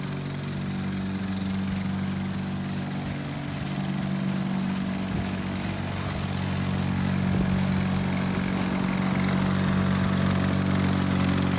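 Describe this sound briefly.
The twin Lawn-Boy D-series two-stroke engines of a 1963 Lawn-Boy Loafer riding mower running steadily as it drives across the lawn.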